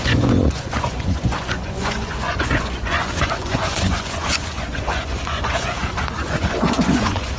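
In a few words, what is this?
dog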